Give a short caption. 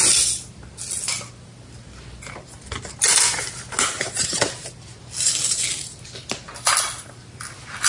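Sequins, glitter and confetti sprinkles shaken out of small plastic tubes onto slime in a glass dish: a series of short, irregular rattling bursts with brief pauses between.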